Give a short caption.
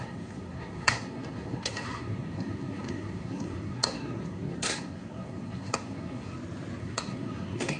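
Spatula clanking and scraping against a wok over a dozen times, at an irregular pace, as chicken feet in sauce are stir-fried over a steady sizzle.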